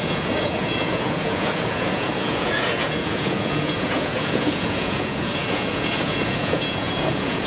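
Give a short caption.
Open-top coal hopper cars of a freight train rolling past: a steady, loud rumble of wheels on rail with clatter over the joints, and thin steady high-pitched tones riding over it throughout.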